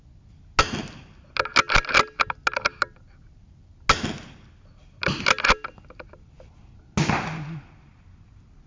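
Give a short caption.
.22 LR rimfire rifle shots from the firing line: sharp cracks with a short ring after each.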